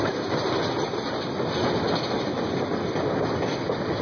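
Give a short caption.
Tank cars of a freight train rolling past, steel wheels clicking and rumbling steadily over the rails.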